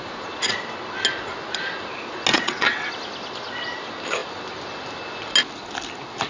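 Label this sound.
kitchen utensils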